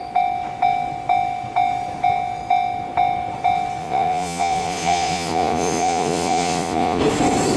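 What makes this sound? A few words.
level crossing bell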